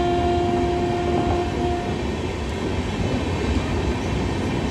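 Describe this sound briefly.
Passenger train running past on the rails with a constant wheel rumble, its locomotive horn held in long steady blasts.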